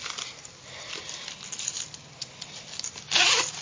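Metal zipper pulls of a Smiggle multi-zipper pencil case clinking and rattling in small scattered ticks as it is handled, with a brief louder rasp near the end.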